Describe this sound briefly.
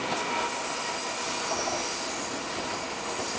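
A Taiwan Railways E1000 push-pull Tze-Chiang express passes slowly: its wheels click over the rail joints and squeal on the curved track.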